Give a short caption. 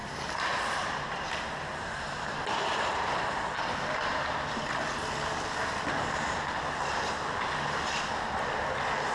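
Ice hockey play: skate blades scraping and carving the ice with a steady hiss, broken by sharp clacks and knocks of sticks and puck.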